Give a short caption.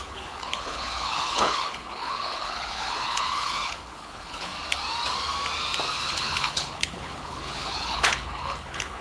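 Small electric motor of a budget toy RC drift car whining and rising in pitch again and again as it is throttled up, with a few sharp clicks scattered through.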